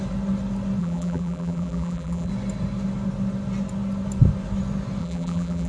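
Metal knitting needles clicking faintly now and then as stitches are worked, over a steady low hum. A single thump about four and a half seconds in.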